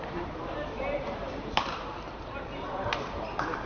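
Badminton rackets striking the shuttlecock during a rally: a sharp crack about two seconds in, the loudest sound, and another about three seconds in, over a murmur of voices.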